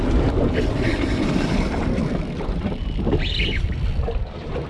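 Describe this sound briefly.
Wind buffeting the microphone on a small open boat.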